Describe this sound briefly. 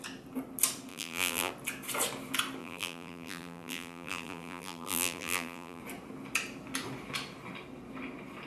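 A person chewing a mouthful of crispy fried chicken and rice, close to the microphone.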